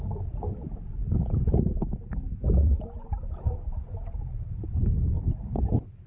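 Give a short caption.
Underwater sound in shallow seawater: a low, muffled rumble of moving water with many small sharp clicks and crackles scattered through it.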